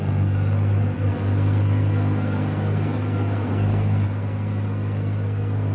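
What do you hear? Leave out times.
Engine of a small crawler loader running under load as it digs and pushes earth.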